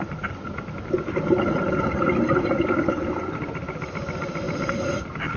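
Scuba regulator breathing heard underwater: exhaled bubbles burbling and hissing, louder from about a second in until shortly before the end, over a steady crackle of small ticks.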